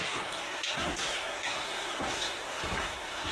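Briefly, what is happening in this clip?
Irregular knocks and clatters of metal tools being handled and set down on a workbench, about ten sharp knocks at uneven spacing.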